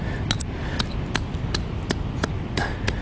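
A steel rock hammer tapping repeatedly on layered sandstone: a steady run of sharp, light strikes, about three a second. The tapping tests the rock's hardness, which turns out harder in some places and softer towards the middle.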